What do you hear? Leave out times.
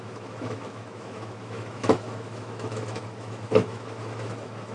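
Kitchen knife slicing pig heart thinly on a chopping board.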